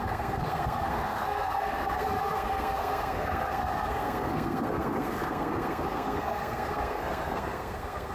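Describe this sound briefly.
RadPower RadRover 6 Plus fat-tire electric bike riding at speed on pavement: a steady whine from the hub motor and tyres over a low rumble of wind on the phone's microphone.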